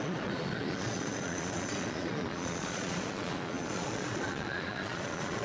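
Steady, busy city street din with high-pitched squealing tones that come and go every second or so.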